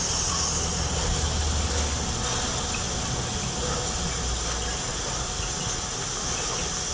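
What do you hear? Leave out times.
Ghee sizzling in a hot nonstick frying pan under a water chestnut flour and potato paratha.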